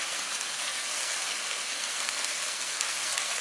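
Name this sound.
sparkler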